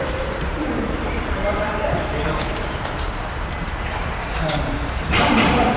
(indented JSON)
{
  "title": "Poznan, Ogrody district, near Rusalka lake - underpass",
  "date": "2014-03-29 15:34:00",
  "description": "recording in an underpass commonly used by strollers and runners on their way to Rusalka lake. conversations, tick-tocks of bike gears, dog puffing, excavator working in the distance. nice, lush reverb.",
  "latitude": "52.42",
  "longitude": "16.89",
  "altitude": "75",
  "timezone": "Europe/Warsaw"
}